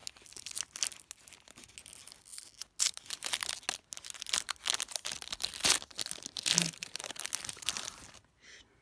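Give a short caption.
Foil wrapper of a Pokémon trading card booster pack crinkling and tearing as it is ripped open by hand.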